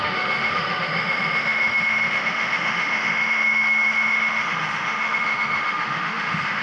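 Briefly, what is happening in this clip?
Model coal train rolling along the track behind a GM&O GP35 model diesel locomotive: a steady whir of wheels and motor with a constant high tone.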